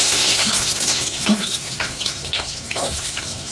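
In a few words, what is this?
frying onions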